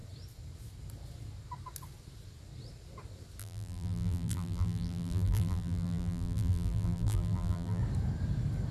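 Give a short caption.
Water mimosa stems being snapped and stripped by hand, a scatter of sharp crisp clicks, with faint bird calls in the background.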